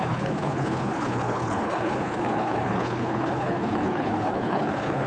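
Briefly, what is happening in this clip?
Sports-prototype and GT race car engines running at speed on a soaked track, a steady high engine note that wavers as the cars lift and change gear.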